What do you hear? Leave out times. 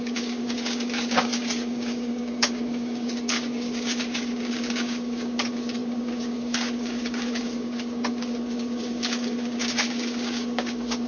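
A steady machine hum with one low tone runs throughout, under scattered light clicks and knocks of parts being handled.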